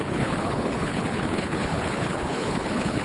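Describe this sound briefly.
Loud wind rush on a motorcycle-mounted camera's microphone while riding a Ducati Multistrada, with the bike's engine running underneath.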